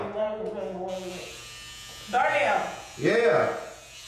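Electric hair clippers running with a steady buzz during a haircut, with voices breaking in over them at the start and about two and three seconds in.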